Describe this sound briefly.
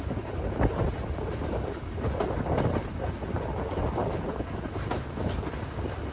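Steam-hauled passenger train's coaches running along the line: a steady rumble with irregular clicks and clacks of the wheels over the rail joints, heard from a coach's open veranda.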